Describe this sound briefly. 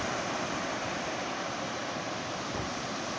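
Ocean surf breaking and washing up a flat sand beach: a steady rush of waves that swells a little and eases.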